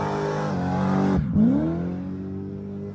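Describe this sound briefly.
Car engine revved hard again and again during a burnout, heard from inside the cabin, its pitch rising and falling with each rev.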